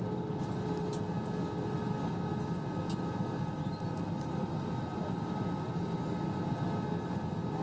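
Steady cabin noise inside an Airbus A321 airliner descending on approach: an even roar of engines and airflow, with a faint steady hum over it.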